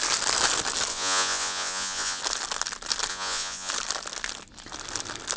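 Thin clear plastic packaging bag crinkling as it is handled and squeezed in the hands. It is a dense run of small crackles, with a short lull about three quarters of the way through.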